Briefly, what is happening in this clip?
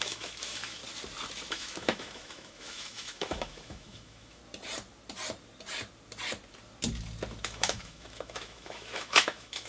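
Plastic wrapping on trading card packs and boxes crinkling and tearing, mixed with cardboard rustles and taps from a card box being opened. The sound comes in irregular handling noises, with a few sharper clicks.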